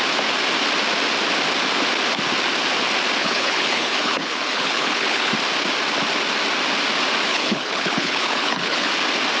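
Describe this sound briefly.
Steady, loud rushing hiss with no rhythm or pitch, with a few faint clicks and taps of plastic parts being handled on the bench.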